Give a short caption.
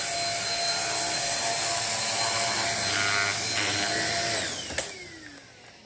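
Corded Shark upright vacuum cleaner running with a steady motor whine.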